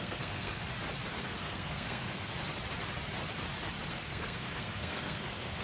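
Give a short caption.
Steady insect drone: an even, high-pitched buzz over a hiss of outdoor background noise.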